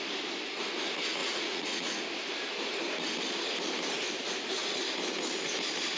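Loaded container wagons of a freight train rolling past at speed: a steady rush of wheel-on-rail noise with a clatter of wheels over the rail joints.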